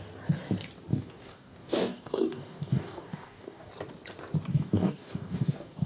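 Close-miked chewing and mouth noises of people eating rice and chicken gravy by hand: soft, irregular bites and lip smacks, with a louder brief mouth sound a little over one and a half seconds in.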